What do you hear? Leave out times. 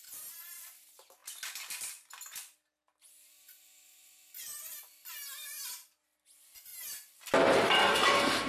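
A tool cutting the old sheet-metal fender in short separate bursts, with a thin whine that wavers in pitch.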